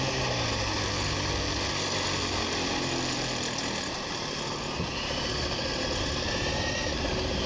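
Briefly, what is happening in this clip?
Snowmobile engine running while riding a downhill trail.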